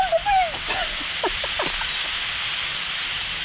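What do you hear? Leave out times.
Steady, dense chattering din of a huge flock of birds passing overhead.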